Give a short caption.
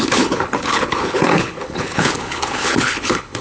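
Hands opening a diecast model airliner's packaging: cardboard sliding and scraping, and a clear plastic blister cover crinkling and clicking as it is pried off the tray. Sharp clicks run throughout.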